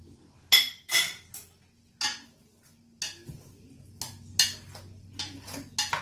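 Chopsticks clinking and knocking against a stainless steel pot while chicken pieces are turned in their marinade: about a dozen sharp, irregular clinks.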